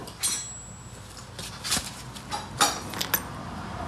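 A few short, light clicks and knocks as hands and a small tool work at a truck wheel and tyre, over a low steady hum.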